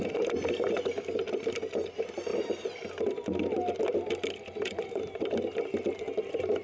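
Racing tunnel boat's Mercury outboard engine idling, a steady rapid rattling clatter as the boat moves off at low speed.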